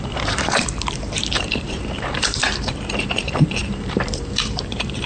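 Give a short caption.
Close-miked eating of Samyang Cream Carbonara instant ramen noodles.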